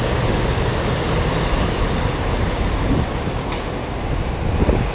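Steady low rumble of urban vehicle noise.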